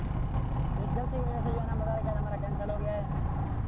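Auto-rickshaw engine running steadily as it drives through traffic, heard from inside the rickshaw as a loud, low drone, with a voice talking over it.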